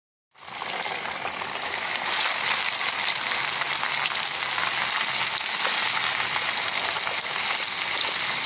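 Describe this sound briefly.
Fish frying in hot oil in a pan.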